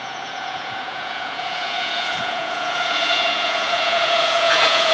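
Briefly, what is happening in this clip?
Berlin S-Bahn class 480 electric train approaching and passing at speed.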